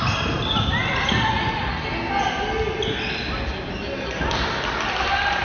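Basketball game sounds in a gymnasium: a basketball bouncing on the hardwood court among players' and spectators' shouts.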